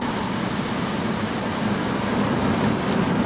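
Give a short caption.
Sea surf on the beach.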